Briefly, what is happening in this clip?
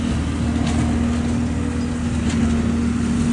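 ODB LCT650 leaf vacuum running steadily, its engine and fan giving a constant hum, while dry leaves are sucked up the intake hose with scattered crackles.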